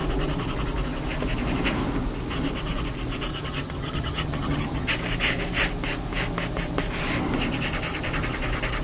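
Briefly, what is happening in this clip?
Faber-Castell Polychromos coloured pencil scratching across a colouring-book page in quick, short shading strokes, with brief pauses between runs.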